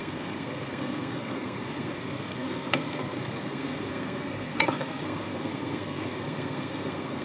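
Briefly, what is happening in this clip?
Mixed vegetables cooking in a non-stick pan with a steady sizzling hiss.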